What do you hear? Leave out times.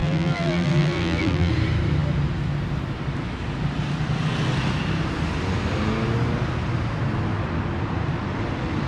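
Street traffic.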